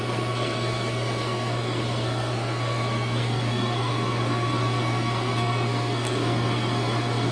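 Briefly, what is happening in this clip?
Steady electrical hum with a fan-like whir from the powered-up cockpit avionics.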